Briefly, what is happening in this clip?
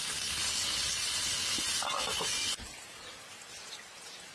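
Oil sizzling steadily as fish fry in a pan over a wood fire.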